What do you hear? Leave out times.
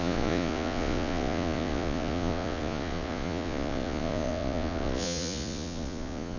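NYC subway 1 train (R62A cars) standing at the platform, its motors and ventilation running with a steady hum.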